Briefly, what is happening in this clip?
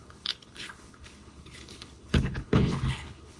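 Hands rubbing salt into raw, scored whole moi and turning them over on a cutting board. Six or so irregular bursts of wet handling and crunching, with short quiet gaps between them.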